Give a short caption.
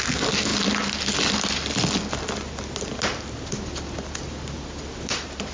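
Dry, brittle soap flakes and shavings being crumbled and crushed by hand, giving dense crackling and crunching.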